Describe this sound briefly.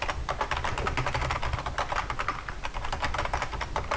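Computer keyboard typing: a fast, uneven run of keystrokes.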